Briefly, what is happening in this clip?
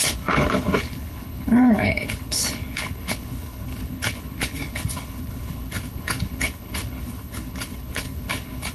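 Tarot cards being shuffled and laid down: a scatter of soft snaps and taps.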